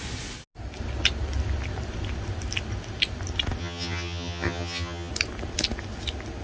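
Young kitten eating soft food from a small dish: faint, irregular wet chewing and smacking clicks.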